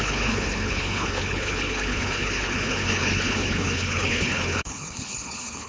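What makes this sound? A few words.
excavator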